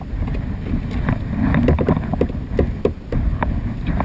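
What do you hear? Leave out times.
Sea kayak being paddled: water splashing and lapping at the hull in an uneven rhythm of strokes.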